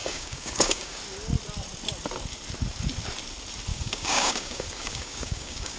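Mountain bike ridden down a dirt forest trail: uneven knocks and rattles as it goes over bumps and roots, with rushing wind noise on the microphone and a short hissing burst about four seconds in.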